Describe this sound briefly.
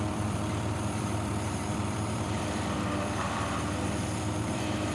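Tractor engine running under load, powering a silage baler and bale wrapper; its note keeps sagging and recovering as the machine takes feed.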